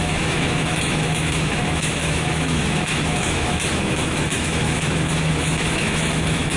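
Welding arc crackling and sizzling steadily, with sharp pops every second or so, over a steady low hum.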